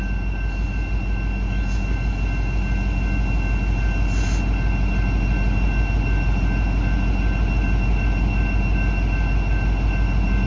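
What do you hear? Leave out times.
BNSF diesel-electric locomotives running at close range: a loud, steady low engine rumble with a thin, steady high whine over it.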